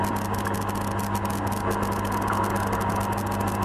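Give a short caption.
Steady low electrical hum and faint room noise in a hall, with no speech.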